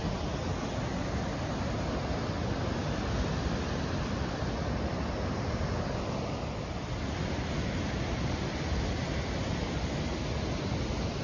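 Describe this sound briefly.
Great Falls of the Passaic River, a large waterfall, rushing steadily with an even, unbroken roar of falling water.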